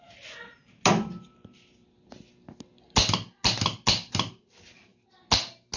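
Mazda 3 starter motor being bench-tested with jumper cables: a sharp snap about a second in, then a run of short, loud clacks from about three seconds in and two more near the end, as the jumper wire is touched to the solenoid terminal and the starter's solenoid kicks in.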